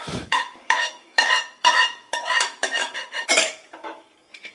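Steel spoon scraping and knocking against a nonstick frying pan as cooked soya chunks are scooped out, about eight ringing strokes roughly two a second that stop a little before the end.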